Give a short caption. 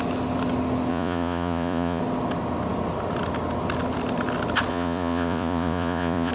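Rubik's cube being turned by hand: quick plastic clicks and scrapes of the layers, coming in flurries.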